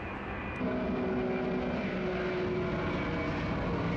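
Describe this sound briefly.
Boeing 747-400 freighter's four jet engines.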